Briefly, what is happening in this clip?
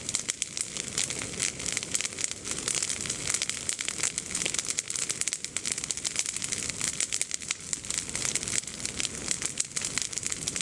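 Bonfire of freshly pruned olive branches, the green leaves and twigs crackling and popping in a dense, steady stream of small snaps.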